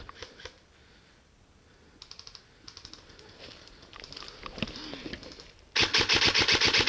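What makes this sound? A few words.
airsoft gun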